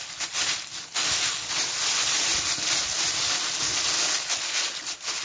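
Thin plastic bag crinkling and rustling as hands knead chopped raw beef inside it to work in the seasonings for beef koi, louder from about a second in.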